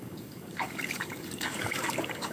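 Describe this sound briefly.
Shallow river water faintly sloshing and trickling around wading legs and bamboo cone fish traps being plunged into it.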